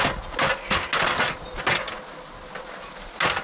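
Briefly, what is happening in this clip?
Irregular knocks and clatter as a person climbs an aluminium extension ladder carrying a wooden board: boots on the metal rungs and the board bumping the ladder and wall.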